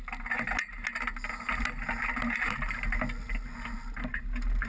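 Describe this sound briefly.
Wind and water rushing past a sailing 420 dinghy, with many short knocks and splashes.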